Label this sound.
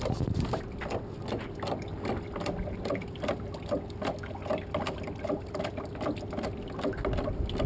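bottle jack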